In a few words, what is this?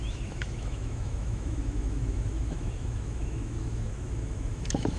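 fish splash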